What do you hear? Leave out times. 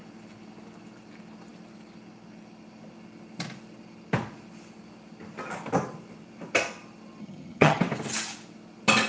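Pots and dishes clattering at a kitchen sink, with a cupboard shut.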